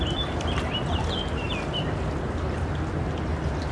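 Steady low rush of river water, with a small bird giving a quick run of high chirps over the first two seconds.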